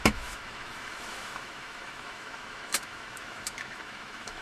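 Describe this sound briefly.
Cooking at an electric hot-pot pan: scattered sharp knocks and clinks.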